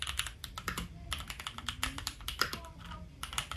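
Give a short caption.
Typing on a Keychron Q1 mechanical keyboard with lubed Gateron Milky Yellow linear switches, a stock steel plate and stock ABS keycaps, plate foam removed for a clacky sound: quick runs of keystrokes broken by short pauses.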